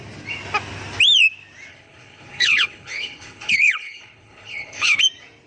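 Javan myna (jalak kebo) calling: four loud whistled notes about a second apart, each a quick gliding note that mostly slides down in pitch, with softer chatter between them.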